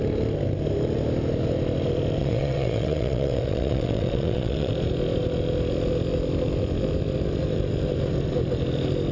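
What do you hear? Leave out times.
ATV (quad bike) engine running close to the microphone while riding on sand, its pitch rising and falling with the throttle.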